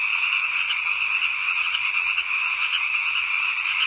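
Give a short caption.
A dense, steady chorus of frogs calling, with no let-up.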